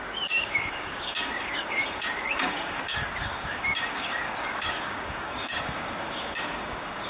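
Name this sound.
crossing bell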